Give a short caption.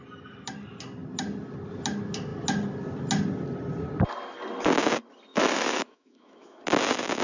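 MIG welder tack-welding a steel bracket onto a steel tube frame.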